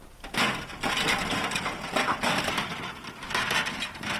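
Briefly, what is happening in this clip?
Metal wheelbarrow clanking and rattling: scattered knocks as it is handled and tipped to dump a load.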